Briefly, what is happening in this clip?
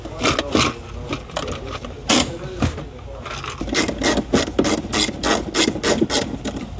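A car's plastic center console being taken apart with a pick and a screwdriver: scattered clicks, taps and light scraping.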